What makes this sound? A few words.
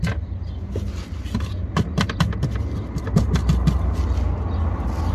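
heat shield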